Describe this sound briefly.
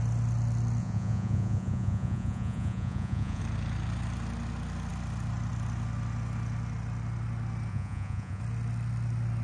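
Zero-turn mower's 779cc Honda V-twin engine running steadily with its 60-inch deck cutting tall wet grass, growing fainter as the mower drives away.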